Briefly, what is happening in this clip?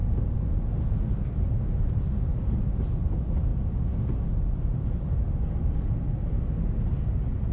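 Steady low rumble of a passenger train running at speed, heard inside the cab car CDTX 6962: wheels rolling on the rails.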